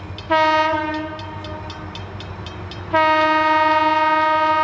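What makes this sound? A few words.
train horn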